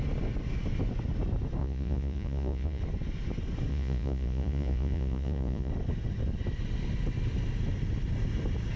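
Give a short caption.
Steady wind rush on the microphone over the running engine and tyre noise of a vehicle moving along a paved road.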